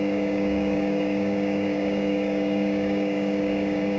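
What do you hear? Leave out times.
Front-loading washing machine in its spin cycle, the drum held at a steady top speed: a constant motor whine made of several steady tones.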